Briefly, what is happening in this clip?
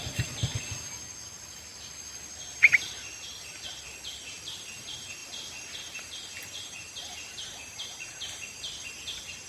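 A caged yellow-vented bulbul giving short, sharp chirps.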